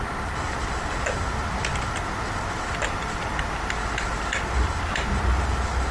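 Computer keyboard keystrokes: about eight separate, unhurried key clicks spread over a few seconds, over a faint steady hum.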